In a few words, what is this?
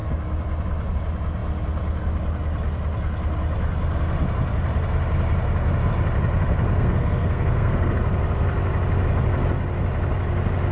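diesel locomotive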